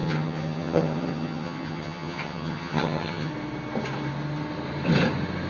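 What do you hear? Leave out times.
Rear-loader garbage truck compacting a couch in its hopper: the engine speeds up to drive the hydraulic packer, eases back and speeds up again, while the furniture's frame cracks and crunches with many sharp knocks.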